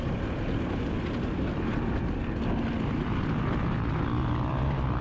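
Off-road motorcycle engines running in a race, a steady loud wash of engine noise with some revving.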